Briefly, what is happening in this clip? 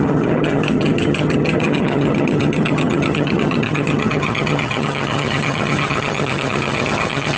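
Bolinder-Munktell BM 1052 boat engine running steadily with an even, rapid firing beat, driving the boat under way.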